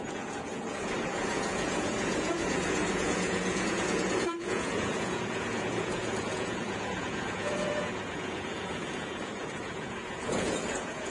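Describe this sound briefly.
Bus engine and road noise heard from inside a moving bus in town traffic, with vehicle horns honking.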